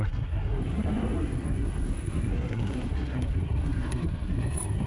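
Wind buffeting the microphone and low rumble of a mountain bike rolling fast down a dry dirt trail, with short knocks and rattles from bumps. A faint high tone comes in about a second in and again near the end.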